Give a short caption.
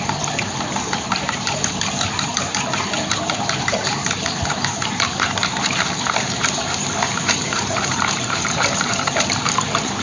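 Metal spoon stirring a milky liquid mixture in a plastic bowl: steady sloshing and swishing of the liquid, with many small clicks and scrapes of the spoon.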